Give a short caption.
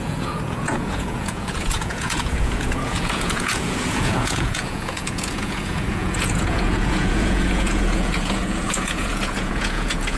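A car door is opened and someone climbs into the driver's seat with a couple of thuds.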